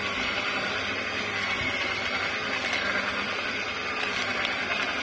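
Vertical slow juicer running steadily, its auger pressing carrots into pulp and juice.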